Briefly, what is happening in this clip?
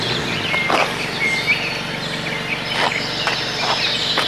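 Outdoor woodland ambience: a steady hiss of background noise with short bird chirps, and a few scattered knocks.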